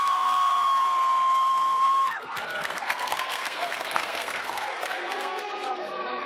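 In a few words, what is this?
crowd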